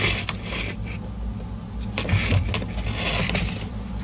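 Handling noise of a small USB controller circuit board and its plastic cover: a few light clicks and short rustles as it is turned over, over a steady low hum.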